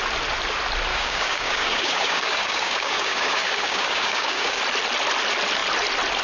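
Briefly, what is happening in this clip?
Shallow mountain stream running over rocks, a steady rushing of water.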